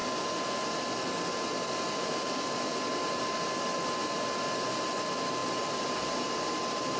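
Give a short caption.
Bee vacuum's motor running steadily, a constant rushing airflow with a high, even whine, drawing bees into its collection box.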